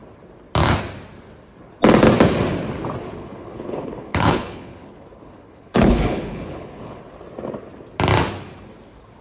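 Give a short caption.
Proud Mary 134-shot fireworks cake firing.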